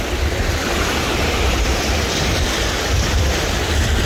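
Small Baltic Sea waves washing onto a pebble beach, with wind rumbling on the microphone in gusts. The sound cuts off suddenly at the end.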